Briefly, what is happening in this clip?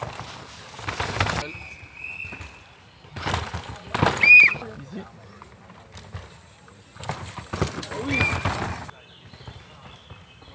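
Downhill mountain bikes rattling down a rough, rooty forest track as riders pass one after another, with spectators shouting encouragement.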